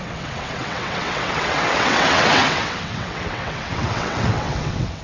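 Sea surf: a wave washes in, its rush swelling to a peak about halfway through and then falling away. Wind buffets the microphone near the end.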